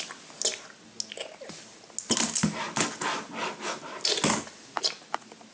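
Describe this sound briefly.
A string of short, irregular crunching clicks and snips, a dozen or so.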